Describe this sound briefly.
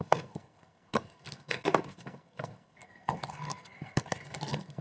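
Kitchen knife cutting red onion on a wooden chopping board: scattered knocks.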